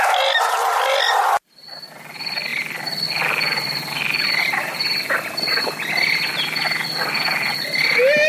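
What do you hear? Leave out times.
Purple swamphen calls.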